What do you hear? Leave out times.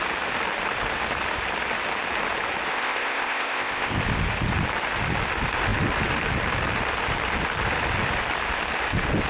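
Heavy rain pouring steadily.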